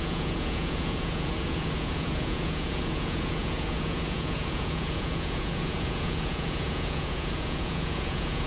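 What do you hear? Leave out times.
Helicopter in flight: the rotor and turbine engine run steadily as a loud, even low drone, with a thin high whine above it.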